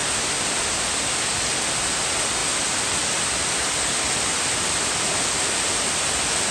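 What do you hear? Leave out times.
Heavy rain pouring onto tree leaves and a grass lawn, a steady, even hiss with no breaks.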